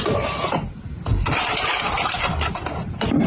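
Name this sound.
handling noise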